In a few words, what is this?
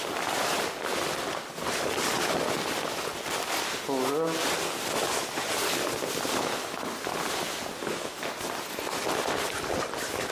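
drysuit fabric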